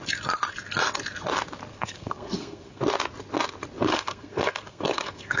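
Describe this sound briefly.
Shaved ice with passion fruit pulp and seeds being crunched and chewed close to the microphone: a rapid, uneven run of crisp crunches.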